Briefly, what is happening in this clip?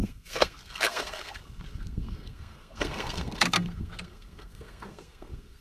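Water splashing in several irregular bursts around a kayak, over a low rumble of wind buffeting the microphone.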